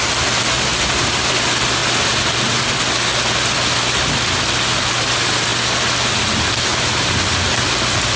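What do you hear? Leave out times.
Heavy rain falling steadily on a yard and wooden deck during a severe thunderstorm.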